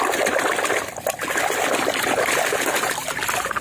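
A hand swishing and scrubbing a toy car in a tub of foamy, muddy water: continuous splashing and sloshing with a brief lull about a second in. It stops just before the end as the toy is lifted out of the water.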